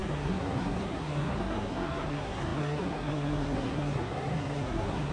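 Steady, loud machinery drone with a low hum running without a break.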